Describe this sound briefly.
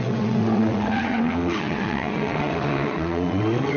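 Rally car engines revving hard, the pitch climbing and dropping again and again through gear changes.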